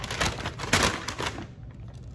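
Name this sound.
wrapping paper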